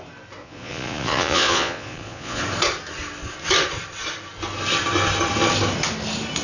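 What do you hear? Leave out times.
A large round white plate scraped and pushed across a tile floor by a baby, with several sharp clatters as it knocks against the tiles.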